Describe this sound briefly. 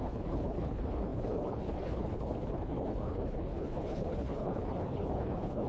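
Steady wind rumble buffeting the camera microphone, with water rushing along the hull of a small sailboat moving fast in strong wind.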